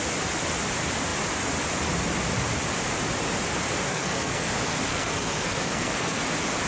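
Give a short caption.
Heavy tropical downpour, a dense, steady hiss of rain with no let-up.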